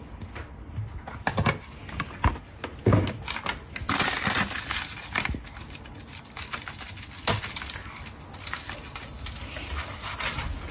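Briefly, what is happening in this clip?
Crinkling and rustling of a paper seasoning packet being handled and shaken out over a raw chicken.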